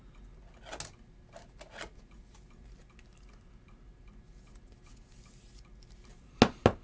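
Trading cards being handled and sorted on a table: a few soft clicks of cards, then three sharp taps in quick succession near the end.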